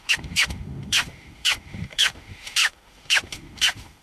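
A horse trainer smooching: a string of about nine short, sharp kissing squeaks, roughly two a second, cueing a saddled mare in a round pen to pick up speed from the trot into the lope.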